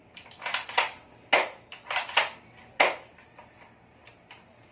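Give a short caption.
Spring-type airsoft M4-style rifle being worked and fired.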